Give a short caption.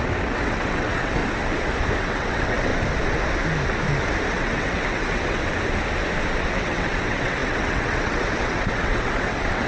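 Steady rushing of a small stream flowing over stones.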